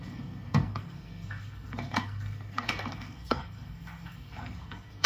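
Hard clear plastic being handled: an LED-tube enclosure and a plastic cover on a washing machine. It gives a scattered series of clicks and knocks, the loudest one near the end, over a steady low hum.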